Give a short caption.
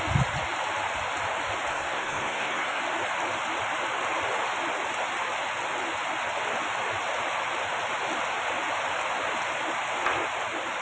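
Heavy downpour of rain falling on a paved lane, a steady, even hiss of pouring water.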